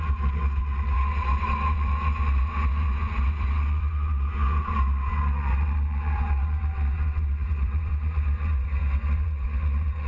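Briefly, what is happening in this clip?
A dirt-track hobby stock truck's engine heard from inside its cab, running under a deep steady rumble.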